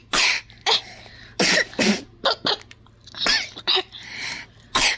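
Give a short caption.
A young child coughing: a run of about a dozen short, sharp coughs at irregular intervals.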